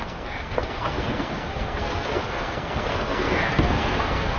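Shallow creek water rushing over rocks around a canoe in a class-one swift, with wind buffeting the microphone.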